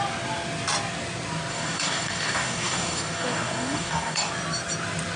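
Spatula scraping and tapping on a nonstick frying pan as a potato-filled dosa is folded, with a few sharp clicks, the loudest about two seconds in and near the end. Under it the dosa sizzles in the hot pan.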